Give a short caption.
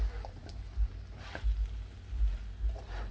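Vegetables being stirred and turned in a stainless steel pot with a utensil: irregular scrapes and clicks against the metal, over a strong, uneven low rumble.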